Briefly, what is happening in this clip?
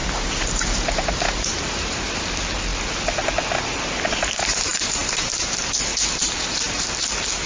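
Lop-eared rabbit chewing spinach leaves.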